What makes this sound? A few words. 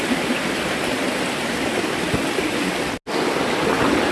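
ambient noise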